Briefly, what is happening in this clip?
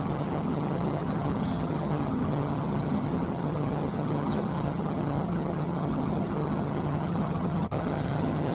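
Steady city traffic noise: vehicle engines running and tyres on a wet road.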